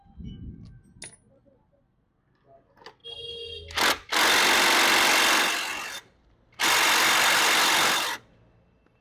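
Electric impact wrench run in two bursts of about a second and a half each, half a second apart, tightening a nut. Before them come a dull thump and a few light clanks of tools and parts.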